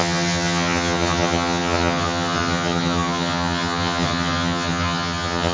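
Several 00-scale model trains running on the layout's track: a steady whirr and rumble from their motors and wheels on the rails.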